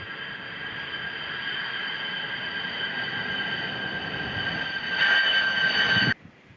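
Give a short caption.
B-2 Spirit's General Electric F118 turbofan engines whining steadily with several high tones while the bomber is on the runway.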